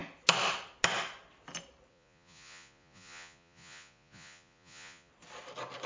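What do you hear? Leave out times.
A few sharp metal knocks.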